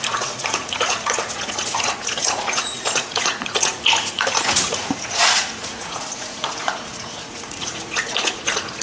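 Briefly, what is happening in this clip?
Puppies chewing, licking and shifting about on an upholstered couch.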